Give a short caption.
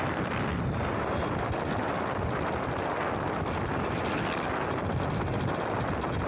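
Steady, loud wind rush on a phone's microphone carried on a motorcycle riding at road speed, mixed with the motorcycle's running.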